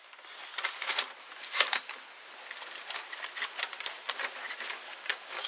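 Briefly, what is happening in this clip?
Yellow masking tape and paper crinkling and crackling as they are handled and pressed onto a plastic model part, in irregular rustles with scattered sharp snaps.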